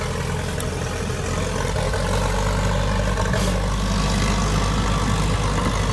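Old Allis-Chalmers crawler dozer's engine running steadily.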